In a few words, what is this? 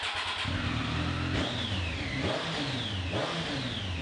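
motorcycle engine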